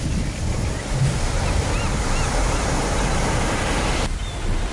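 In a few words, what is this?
ocean waves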